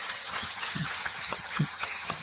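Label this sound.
applause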